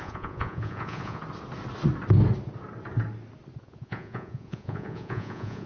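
Scattered clicks and knocks, with one loud, low thump about two seconds in.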